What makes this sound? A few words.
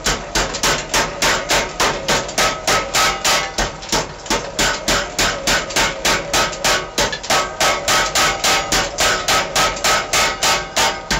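power hammer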